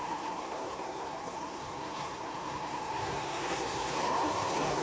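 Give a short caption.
Toyama Chiho Railway 16010-series electric express (former Seibu Red Arrow) pulling away from the platform: its motor whine rises as it accelerates.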